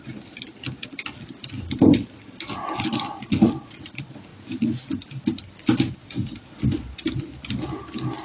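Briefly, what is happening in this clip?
Irregular small clicks and taps of a screwdriver working on a wall receptacle's metal screws and yoke in its electrical box, with a few sharper knocks.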